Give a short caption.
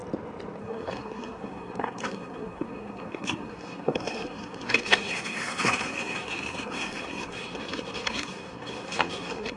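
Close-miked eating sounds.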